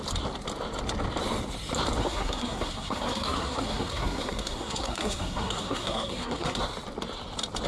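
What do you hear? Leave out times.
Enduro mountain bike descending a dirt and leaf-covered forest trail at speed: tyres rolling over the ground with a steady noisy rush, and the bike rattling and clicking over bumps.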